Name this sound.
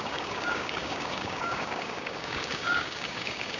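boiling curry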